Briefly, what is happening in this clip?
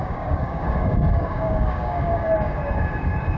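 SEPTA Market-Frankford Line M-4 subway train pulling into the station, its motors whining in several tones that fall steadily in pitch as it slows, over a low rumble of wheels on rail.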